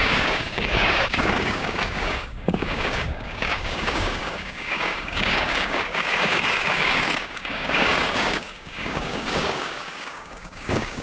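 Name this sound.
skis on snow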